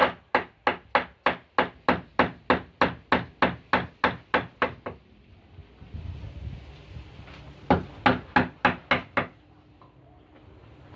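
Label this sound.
mallet and chisel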